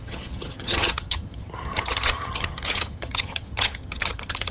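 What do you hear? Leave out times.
Hands rustling and crinkling packaging: a clear plastic bag, a paper card and the cardboard box, in irregular rustles with scattered small clicks and taps.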